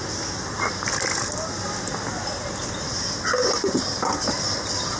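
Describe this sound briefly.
Curry simmering in a steel pot on a stove.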